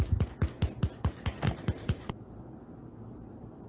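Fingertips dabbing and patting damp sculpting putty on a rock base: a quick run of light, sticky taps, about six a second, that stops a little over two seconds in.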